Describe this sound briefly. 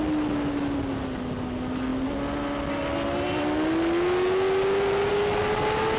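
Onboard sound of a Kawasaki ZX-10R inline-four superbike engine at high revs under racing throttle.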